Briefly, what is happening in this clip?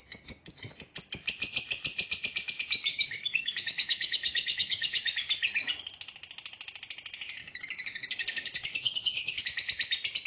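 Fischer's lovebird giving a long 'ngekek' chatter.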